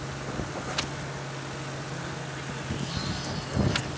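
Steady mechanical hum from a monkey lift building-material hoist, its winch machinery running while a loaded trolley hangs from the boom cable. Two sharp clicks come about a second in and near the end.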